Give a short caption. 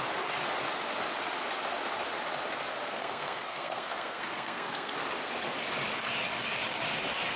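O-gauge three-rail model trains running on the layout: a steady rushing clatter of metal wheels rolling over track.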